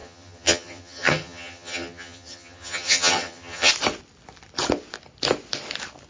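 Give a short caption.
Blue and white glossy slime with foam beads and glitter mixed in, stretched, folded and squeezed by hand.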